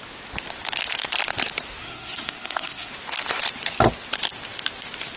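Foil trading-card pack wrappers crinkling in bursts as hockey card packs are handled and opened, with a single dull thump about three and a half seconds in.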